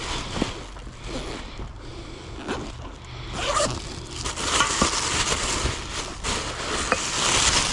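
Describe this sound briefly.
Water lapping and sloshing against a plastic kayak hull, with irregular knocks and scrapes from gear on board.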